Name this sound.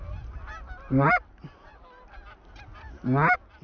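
geese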